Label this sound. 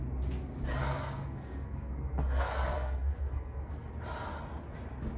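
breathing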